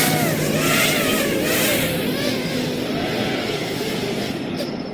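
FPV racing quadcopter motors whining, their pitch rising and falling with the throttle and growing fainter toward the end. One quad is flying on a nearly flat battery.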